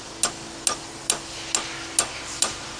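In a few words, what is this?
hammer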